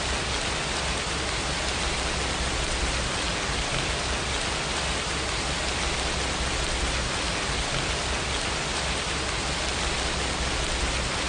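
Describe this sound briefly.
Steady rain falling: an even, unbroken hiss of rain.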